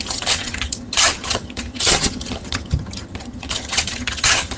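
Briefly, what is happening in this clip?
Foil trading-card pack wrappers (Prizm basketball hanger packs) crinkling and tearing open, with cards handled, in quick irregular crackles.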